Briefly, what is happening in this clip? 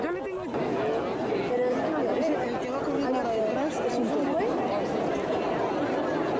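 Crowd chatter.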